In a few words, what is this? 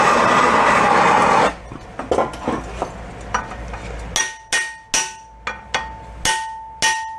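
hammer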